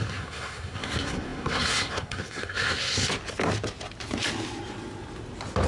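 Sheets of cardstock being handled and compared, rustling and sliding against each other, with several short taps and scrapes.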